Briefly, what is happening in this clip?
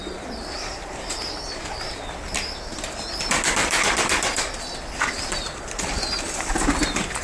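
Domestic pigeons flapping their wings.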